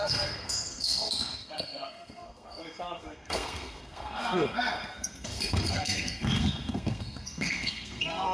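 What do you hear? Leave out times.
Basketball bouncing on a hardwood gym floor with repeated impacts, echoing in a large hall.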